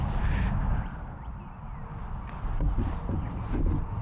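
Insects trilling steadily in a high, thin tone over a low rumble, with two soft knocks about three and four seconds in.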